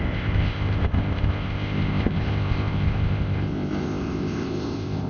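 A vehicle engine running while riding, a steady low rumble with road and wind noise. About two-thirds of the way through, a clearer, pitched engine note takes over and drops in pitch in steps.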